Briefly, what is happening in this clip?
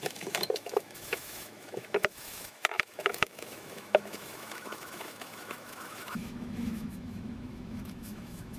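Bench grinder's wire wheel spinning against a steel cleaver blade: a loud steady whine with a scratchy hiss, wavering slightly in pitch as the blade is pressed and moved.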